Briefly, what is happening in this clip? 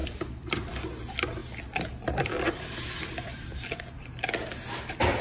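Golden retrievers chewing on chew treats: irregular crunches, clicks and gnawing.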